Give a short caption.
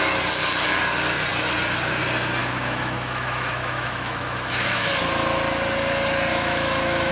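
Peterson WPF swing-blade sawmill's engine running at working speed while its circular blade cuts through a log, a steady engine note mixed with cutting noise.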